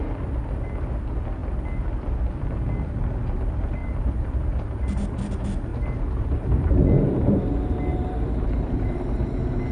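Low, steady rumbling drone of a dark horror-film ambience, with a swell about seven seconds in.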